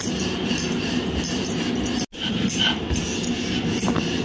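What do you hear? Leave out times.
Wooden rolling pin rolling out a thin puran poli on a wooden board: faint rolling and scraping with light, irregular knocks.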